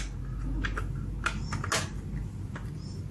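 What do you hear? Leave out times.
Plastic hard-drive enclosures being handled: scattered light clicks and taps of plastic and metal.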